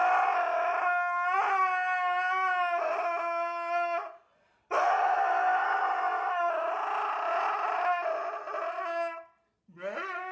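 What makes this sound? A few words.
dog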